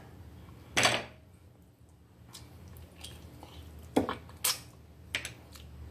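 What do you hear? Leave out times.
A person sucking and gnawing meat off a bone from a stew, close to the microphone.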